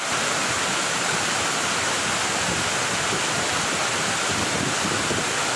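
Tall waterfall crashing down into a rocky stream: a steady, loud rush of falling water.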